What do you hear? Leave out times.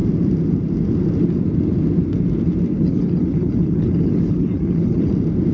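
Cabin noise inside a Southwest Airlines Boeing 737 in flight: the jet engines and the airflow past the fuselage make a steady, low noise with no break.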